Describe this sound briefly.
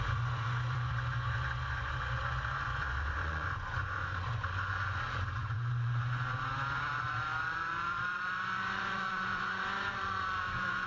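Racing kart engine heard from a camera mounted on the kart, its pitch repeatedly rising as it accelerates and dropping as it slows.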